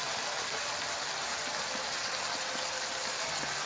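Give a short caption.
Ivy gourd fry sizzling in a cast-iron kadai over a gas flame as its gravy cooks down dry: a steady hiss with faint scattered crackles.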